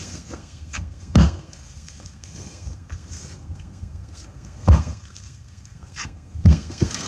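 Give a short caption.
Helko Werk Tasmanian axe chopping into a standing tree trunk during felling.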